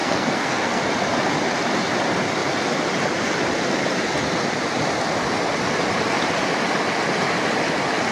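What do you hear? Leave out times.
Fast mountain river rushing over rocks and shallow rapids, a steady sound of running water.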